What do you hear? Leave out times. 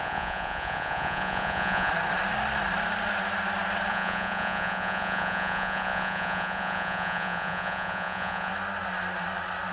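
Blade 350 QX3 quadcopter's four brushless motors and propellers humming steadily in flight, heard from its onboard camera, the pitch wavering slightly as the throttle changes.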